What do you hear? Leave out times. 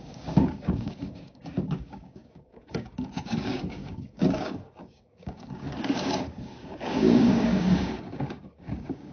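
Cardboard toy box being opened by hand: tape peeled off and the box and packaging rubbing, scraping and rustling.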